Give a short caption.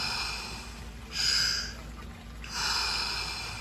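A man's deep, rhythmic Wim Hof method breathing.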